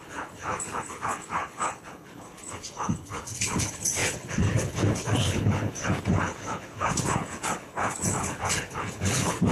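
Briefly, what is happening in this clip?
A golden retriever and Norwegian elkhounds play-fighting.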